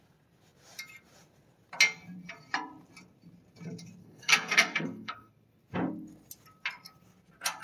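Steel clinking and rattling on a tractor box blade as a scarifier shank is fastened back in place. It comes as a handful of separate clanks and scrapes at uneven gaps, the loudest about halfway through.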